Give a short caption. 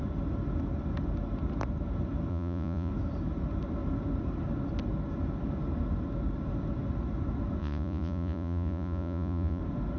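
Boeing 737 cabin noise on final approach: a steady jet-engine and airflow roar with a few steady engine tones.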